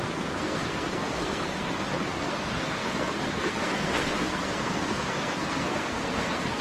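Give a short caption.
A small creek running steadily.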